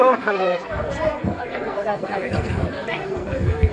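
Indistinct voices of people talking in the background, quieter than close speech.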